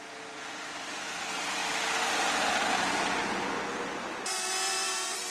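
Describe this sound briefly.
A vehicle drives past close by, its noise swelling to a peak and easing off.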